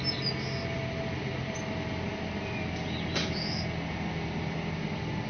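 Steady, distant rumble of a Boeing 767 freighter jet passing high overhead, with a few short bird chirps near the start and again midway.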